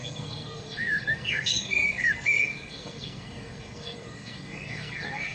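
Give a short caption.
Several birds chirping and calling over a faint steady low hum.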